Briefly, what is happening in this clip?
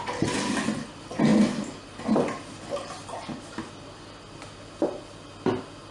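Apple juice poured in a stream into a large glass jar, splashing and gurgling, with a tone that rises as the jar fills.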